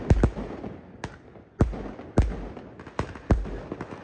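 Fireworks and firecrackers going off: about ten sharp, loud bangs at irregular spacing, with crackle between them, as aerial shells burst into sparks overhead.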